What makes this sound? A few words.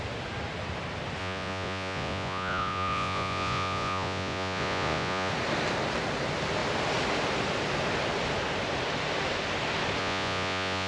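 rocket engine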